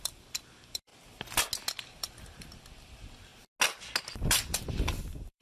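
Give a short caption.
Hockey slap shots: a series of sharp cracks and smacks as the stick blade strikes 3D-printed plastic pucks and the pucks hit a brick wall and clatter on asphalt.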